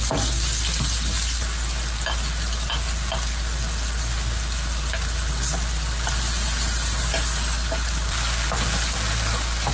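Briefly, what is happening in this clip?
Diced Spam and vegetables sizzling steadily in a non-stick frying pan while being stirred with a wooden spatula.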